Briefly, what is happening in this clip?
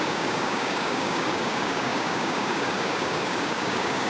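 Shallow mountain stream rushing and splashing over rocks and cobbles: a steady, unbroken rush of water.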